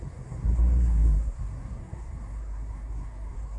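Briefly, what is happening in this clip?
Cadillac DeVille 4.9L V8 idling roughly and stumbling as if about to stall, heard from inside the cabin.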